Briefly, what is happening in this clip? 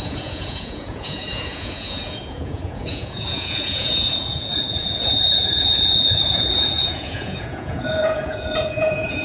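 CN freight train's wheels squealing as the cars roll past. Shrill tones come and go in bouts over a steady rumble of wheels on rail, typical of flanges rubbing as the train curves through the junction onto the diverging route.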